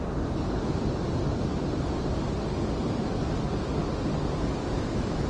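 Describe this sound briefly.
Steady rush of river water tumbling over a low dam and through the current, mixed with wind buffeting the microphone.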